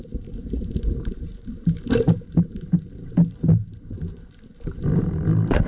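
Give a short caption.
Underwater sound picked up by a camera on a speargun during a freedive: water moving over the housing as a loud, uneven low rumble, with scattered clicks and a faint high hiss.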